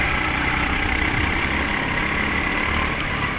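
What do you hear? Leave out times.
Racing kart engine running steadily under load, heard from a camera mounted on the kart as it laps the track.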